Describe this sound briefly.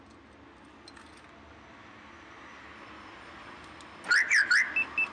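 A Chevrolet Ipanema's factory-original alarm siren chirps.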